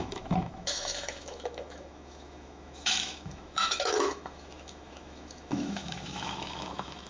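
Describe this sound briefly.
Glass and tableware handling: a glass tea maker knocks and clinks as it is set down on a countertop.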